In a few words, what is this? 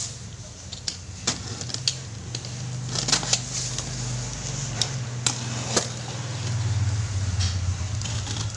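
motor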